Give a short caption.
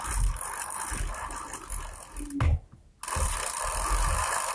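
A child's bicycle pedalled in place.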